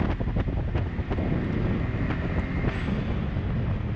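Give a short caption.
Off-road dune vehicle on paddle sand tires running hard across loose sand, engine under load, with heavy wind buffeting on the microphone.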